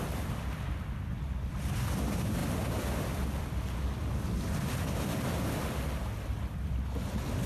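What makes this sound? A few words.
lake waves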